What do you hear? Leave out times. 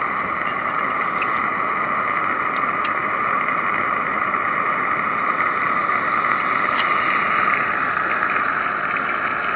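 Accucraft Peckett live-steam model locomotive under steam on a test stand.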